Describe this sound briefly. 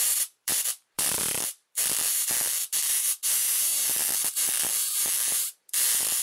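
A 1000 kV high-voltage inverter arcing into a pad of steel wool in loud bursts as it is switched on and off.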